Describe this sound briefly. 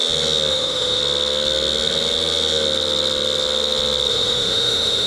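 Homemade cutter's 12 V 555 DC motor spinning a small cutting disc, a steady whine whose pitch sags several times as a thin wooden stick is pressed into the disc.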